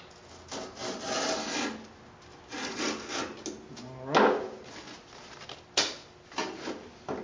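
Sheet of 3M wet-or-dry sandpaper being handled and scraped against a hard edge in several short rasping strokes, with a few sharp clicks in the second half.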